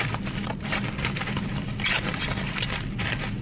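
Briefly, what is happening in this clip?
Plastic cling wrap crinkling and rustling in irregular crackles as it is pulled and pressed tightly around a lettuce-wrapped sandwich.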